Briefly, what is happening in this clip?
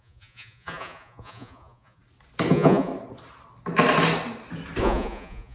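A phone camera being handled and set back on its stand: knocks and rustling close to the microphone.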